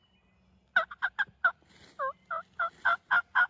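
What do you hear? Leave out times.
Turkey yelping.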